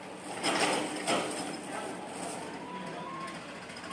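Tractor engine driving a post-hole auger as it bores into gravelly soil, with two loud rushes of noise about a second in and a steady running hum after.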